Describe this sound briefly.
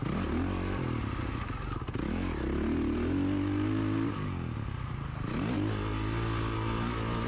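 Motocross dirt bike engine, heard from on the bike while it is ridden hard on a dirt track, revving up and backing off over and over.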